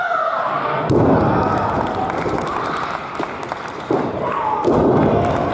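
Two heavy thuds of a wrestler's body hitting the ring canvas, about a second in and near the end. Each is preceded by a shout.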